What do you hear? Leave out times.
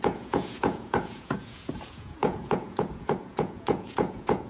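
Chinese cleaver chopping braised meat on a thick round wooden chopping block.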